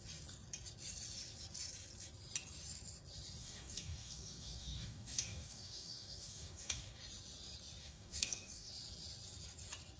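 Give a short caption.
Small eight-servo biped robot walking on a stone-tiled floor.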